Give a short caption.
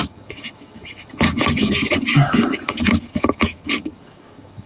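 Plastic model-kit sprues being handled.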